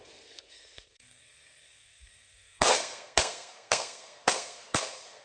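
Five pistol shots fired in quick succession, about half a second apart.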